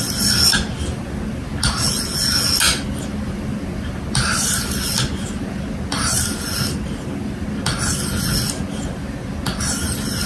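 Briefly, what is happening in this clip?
A 4-inch Henckels paring knife's edge stroked across an oiled 1500-grit stone on a KME guided sharpener.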